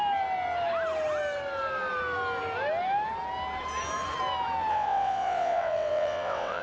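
Police car sirens wailing, several at once. The main tone sweeps up quickly and falls slowly, rising again about three seconds in and again near the end.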